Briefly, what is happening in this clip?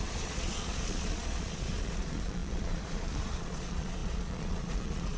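Steady drive noise inside a four-wheel-drive Jeep crawling along a rough dirt and gravel trail: a constant low engine hum under loud tyre and body rumble.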